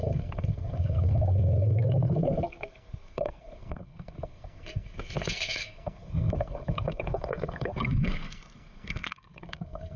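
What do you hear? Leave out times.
Water sloshing and gurgling around a camera at and below a pool's surface, in uneven surges with scattered knocks and clicks.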